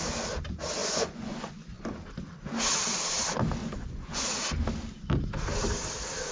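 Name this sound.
tractor engine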